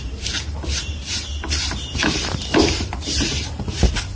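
Wooden spatula scraping and pushing besan roasted in ghee around a nonstick pan, in repeated faint strokes, with a light knock about four seconds in. The besan is nearly roasted, softened and releasing its ghee.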